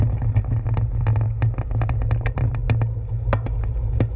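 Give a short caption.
Bicycle rolling over a wet brick-paved street, heard through a handlebar-mounted GoPro in its housing.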